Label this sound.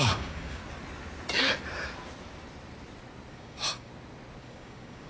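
gasp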